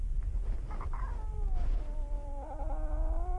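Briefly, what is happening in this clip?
Domestic cat caterwauling.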